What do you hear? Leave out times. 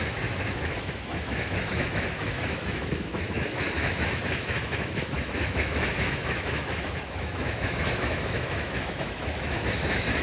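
Freight train of tank cars rolling past close by: a steady wheel-on-rail rumble with the clickety-clack of wheels passing over rail joints.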